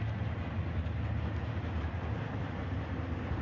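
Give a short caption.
Freight cars of a long Florida East Coast Railway intermodal train, double-stack container cars and trailer flatcars, rolling past close by.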